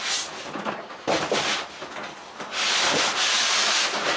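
Foam packing rasping and rubbing against the plastic housing of a Dremel 3D Idea Builder printer as it is slid out of its box. There is a short scrape about a second in, a longer steady rub in the second half, and a sharp knock near the end.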